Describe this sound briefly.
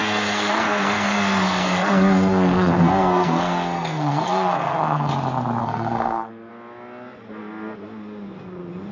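Lada 2105 rally car's four-cylinder engine driven at full throttle, its note climbing and dropping repeatedly with gear changes and lifts for the corners.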